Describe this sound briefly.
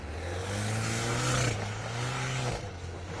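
Renault Arkana's 1.3-litre turbo petrol engine revving hard under load on a steep sandy climb.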